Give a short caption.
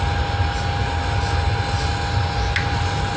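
Micro Swiss dual gear extruder clicking a few times at irregular intervals.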